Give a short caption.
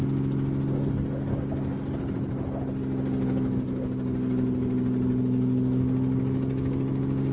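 Small helicopter running on the ground with its rotors turning before takeoff: a steady engine and rotor drone.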